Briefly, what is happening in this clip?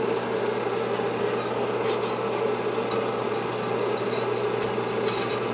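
Sunnen honing machine running while a Yamaha 250 DT-2 MX two-stroke cylinder is stroked back and forth over the spinning mandrel, the honing stones rasping steadily in the bore over a constant motor hum.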